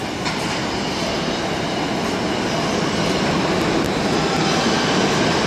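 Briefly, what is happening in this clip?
R160 subway train approaching through the tunnel and pulling into the station.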